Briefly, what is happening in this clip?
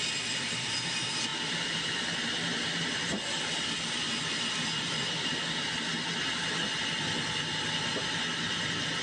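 Large band saw cutting lengthwise through a small round log as it is pushed by hand along the fence; a steady, unbroken sawing noise throughout.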